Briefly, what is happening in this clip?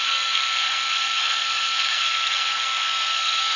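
Makita 9.6 V cordless screwdriver: a few clicks and knocks of plastic as the tool and its battery pack are handled.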